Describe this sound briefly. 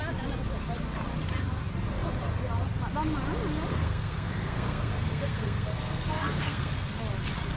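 Busy street-market ambience: people talking, with scattered clicks and rustles, over a steady low rumble.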